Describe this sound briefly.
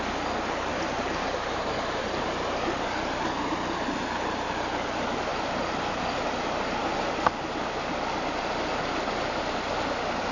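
Steady rush of water flowing over rocks in a stream.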